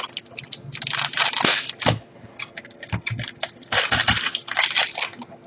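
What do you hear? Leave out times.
Trading-card pack wrappers being cut open with scissors and handled.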